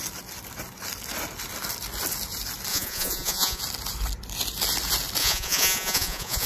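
Brown paper wrapping crinkling and rustling as it is handled and unwrapped, in irregular crackles that grow busier about halfway through.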